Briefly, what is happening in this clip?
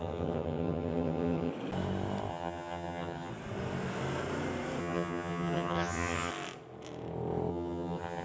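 Performance cars, among them an Audi S5, a Mercedes-AMG C63 and an Audi RS6, driving past one after another, engines revving as they pull away. The engine sound changes abruptly a few times as one pass gives way to the next.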